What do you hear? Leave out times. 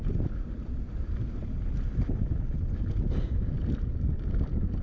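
Wind buffeting the microphone of a camera on a mountain bike during a fast dirt-trail descent, a steady loud rumble, with the bike's rattles and knocks over rough ground throughout.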